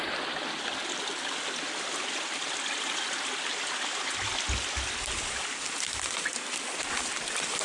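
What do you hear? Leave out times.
Footsteps through wet woodland undergrowth, with irregular low thuds and sharp twig snaps, over a steady rushing noise from dry grass and branches brushing past.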